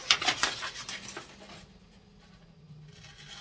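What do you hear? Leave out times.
Scissors cutting along the lines of a sheet of thin printer paper: a string of crisp snips and paper rustles.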